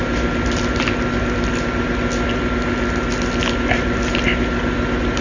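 Someone eating: small wet mouth sounds and scattered short clicks of chewing, over a steady faint hum.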